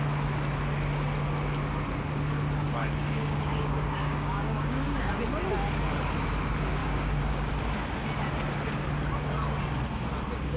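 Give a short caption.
Outdoor park ambience beside a road.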